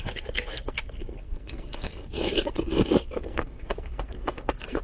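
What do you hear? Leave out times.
Close-miked eating: a person biting and chewing sauce-coated enoki mushroom bundles, a steady run of small clicky mouth sounds with four louder bites spread through.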